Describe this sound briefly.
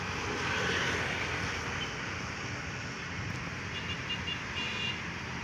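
Road traffic running past steadily.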